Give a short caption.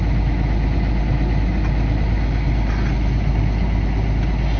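A steady low engine rumble at idle.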